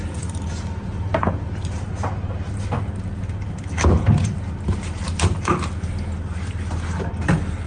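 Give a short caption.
Kitchen knife carving a roast chicken on a wooden cutting board: a handful of scattered knocks and taps of the blade against the board.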